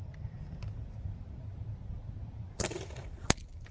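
ASG Urban Sniper spring-powered bolt-action airsoft rifle, upgraded to about 3 joules, firing a shot: a brief rustling burst, then a single sharp crack near the end.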